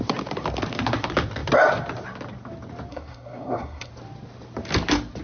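Miniature poodle barks once, short and loud, about one and a half seconds in, among quick light clicking, with a few knocks near the end.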